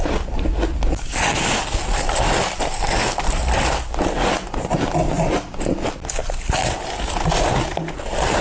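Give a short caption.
A person biting and chewing frozen ice, a dense run of crunches.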